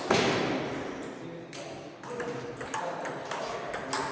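Table tennis ball striking paddle and table: a few sharp clicks, the loudest about a quarter second in, with more about one and a half seconds in and near the end.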